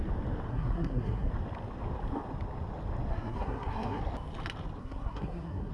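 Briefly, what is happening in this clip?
Wind buffeting the microphone over water washing against the jetty rocks.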